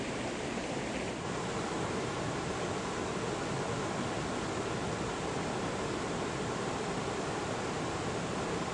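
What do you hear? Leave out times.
Water of a small rainforest waterfall splashing and rushing over rocks in a steady stream, its tone shifting abruptly a few times.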